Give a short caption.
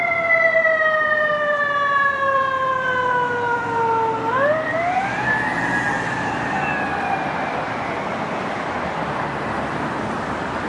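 Fire truck's siren winding up sharply.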